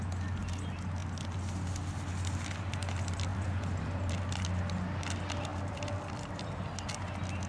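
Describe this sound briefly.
Small foil seasoning packet crinkling and crackling as it is torn open and emptied into the cup, over a steady low rumble.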